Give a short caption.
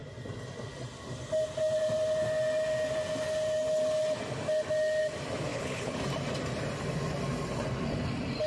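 Manx Electric Railway electric tram passing close, sounding its warning horn.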